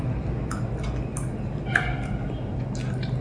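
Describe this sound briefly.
Close-up eating sounds of someone chewing and sucking on small crabs in curry: scattered small wet clicks and smacks, about ten of them.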